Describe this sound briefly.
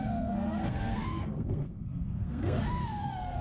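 FPV racing quadcopter's brushless motors and propellers whining, heard from its onboard camera.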